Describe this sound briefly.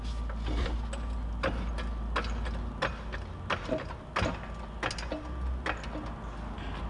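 Irregular metallic clicks and knocks of hand tools working on a VW Beetle's rear suspension, over a low steady hum.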